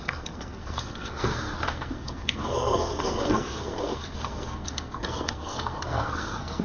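Close-up eating sounds of melted ice cream: small clicks of wooden spoons against paper tubs, lip smacks, and sipping as the melted ice cream is drunk straight from the tub.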